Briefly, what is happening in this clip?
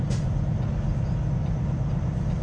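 Semi truck's diesel engine running with a steady low hum.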